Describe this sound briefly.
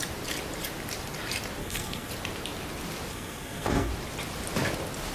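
Cat chewing a piece of melon: a scatter of small clicks.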